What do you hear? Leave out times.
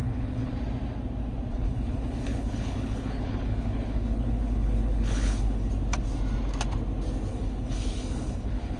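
Chevrolet Silverado High Country pickup idling, heard as a steady low rumble from inside the cabin, with a few light clicks.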